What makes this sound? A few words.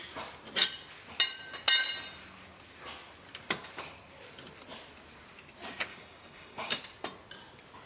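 hand tools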